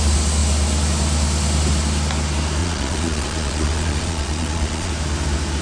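1966 Cadillac 7.0-litre (429) V8 with Holley Sniper throttle-body fuel injection idling steadily at a high idle of about 1,100 rpm with the idle air control motor unplugged: a solid idle that does not hunt.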